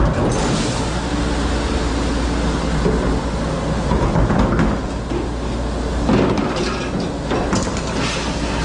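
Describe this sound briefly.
Dishes and ware knocking and clattering in a dishwashing station.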